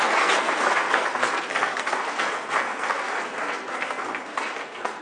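Audience applauding, loudest at the start and gradually dying away toward the end.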